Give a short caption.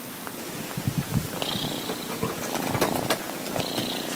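Domestic cat purring faintly, close to the microphone while being stroked, with soft rubbing of fur and fingers.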